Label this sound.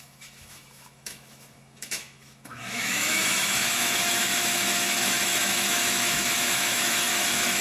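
vacuum cleaner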